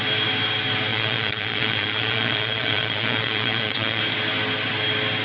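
Loud, steady machine whir: a constant roar with a steady hum and a thin high whine, with no change in level or pitch.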